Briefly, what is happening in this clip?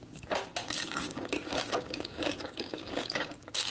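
Close-miked chewing of a fresh Vietnamese spring roll (rice paper wrapped around shrimp, pork belly, lettuce, herbs and vermicelli): irregular wet crunching and mouth clicks.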